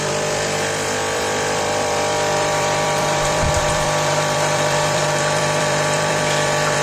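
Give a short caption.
Philips Senseo pod coffee machine's pump running with a steady hum as it pushes water out of the spout into a glass.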